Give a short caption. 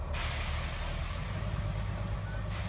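Low, steady drone of a Volvo B9TL Wright Eclipse Gemini 2 double-decker bus's engine, heard from inside the upper deck.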